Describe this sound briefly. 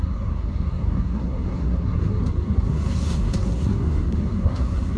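Traffic at a bus station: minibus and car engines running and moving off, a steady low rumble.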